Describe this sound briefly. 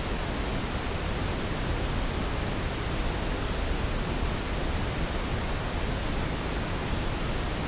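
Steady brown noise: an even, unchanging rushing hiss weighted toward the low end.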